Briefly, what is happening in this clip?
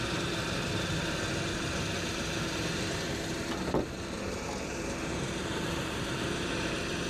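Electric 12-volt truck-bed winch running steadily, its motor whining as it pays out cable under power from the hand remote.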